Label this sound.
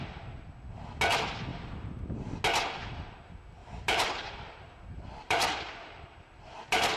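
pile driver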